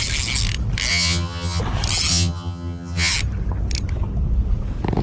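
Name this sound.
fishing reel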